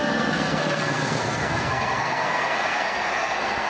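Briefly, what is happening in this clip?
A British Rail diesel locomotive hauling a passenger train past at speed: the engine grows louder as it approaches.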